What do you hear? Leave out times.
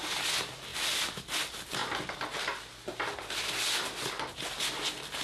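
Thin rain cover rustling and crinkling as it is pulled and smoothed by hand over a packed backpack, in irregular swells.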